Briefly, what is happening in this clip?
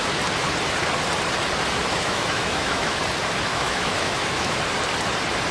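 Steady rain falling: an even, unbroken hiss with no thunder or separate drops standing out.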